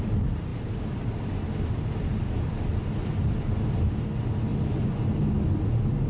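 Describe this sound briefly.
Steady low road and engine noise inside a car cruising on a motorway, with a faint steady hum under the rumble.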